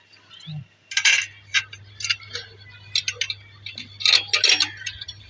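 Small metal parts clinking and tapping as a steel angle, bracket and bolts are handled and fitted together: a string of irregular light clicks, busiest about half a second in and again about four seconds in.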